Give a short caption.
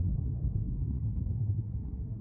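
Steady low rumble of a car's road and engine noise heard from inside the cabin while driving.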